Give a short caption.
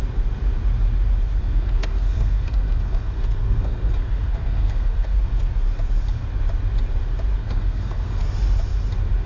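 Steady low rumble of a car driving on a road, engine and tyre noise without changes in speed.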